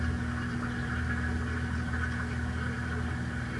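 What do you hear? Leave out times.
Top-loading washing machine running, heard from inside its water-filled tub: a steady low hum with a hiss over it.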